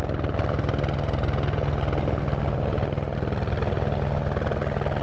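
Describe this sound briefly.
Aircraft engines running steadily: a continuous loud drone with a low hum that pulses slowly and regularly.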